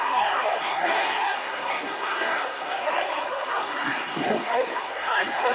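Several people talking at once, with overlapping voices and no one clear speaker.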